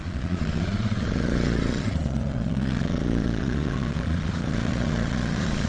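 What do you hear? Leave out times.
Quad bike (ATV) engine running steadily under way on a dirt trail.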